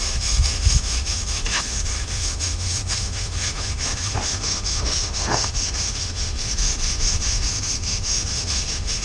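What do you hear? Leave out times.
Hand-held wire brush scrubbed back and forth along a metal strip in fast strokes, a raspy scratching broken by a few short pauses.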